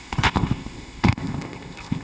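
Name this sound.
water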